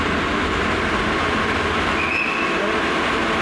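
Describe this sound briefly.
Class 66 diesel-electric freight locomotive approaching at the head of a train of hopper wagons, its two-stroke V12 diesel engine running with a steady low hum under the rumble of the train.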